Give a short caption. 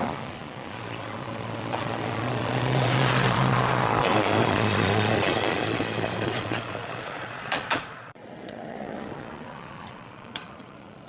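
A diesel railcar approaching and passing close by.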